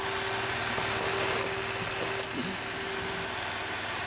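Small clip-on circulation fan in a grow tent running, a steady whirring hum. A few light clicks between one and two and a half seconds in as a plastic hydroponic net pot of clay pebbles is handled.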